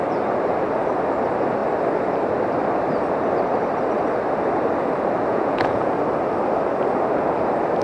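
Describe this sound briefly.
Steady rushing of a river running over a shallow riffle, an even unbroken wash of water noise.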